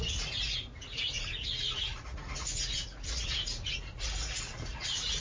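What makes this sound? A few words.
budgie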